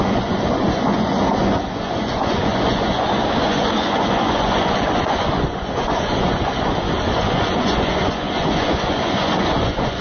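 Passenger train running along the track, heard from an open carriage window: a steady rumble with irregular clatter and knocks from the wheels on the rails.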